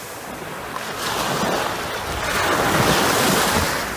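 Small waves washing up on a sandy beach, the wash swelling about halfway through and then receding.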